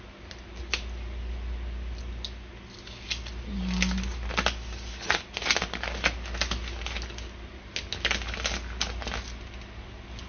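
Adhesive vinyl being peeled off its backing sheet by hand and crumpling as the excess is weeded from a cut design, a run of crackles and crinkles. The crackling is sparse at first and comes thick from about three seconds in.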